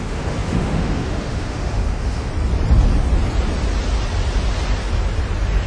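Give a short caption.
Giant ocean wave breaking, a steady rushing wash of whitewater, with wind buffeting the microphone as a deep, unsteady rumble underneath.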